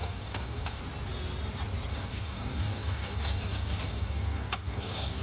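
Metal spatula scraping and turning egg bhurji across a large flat tawa while it fries, with an occasional sharp metal clink of spatula on griddle. A steady low rumble runs underneath.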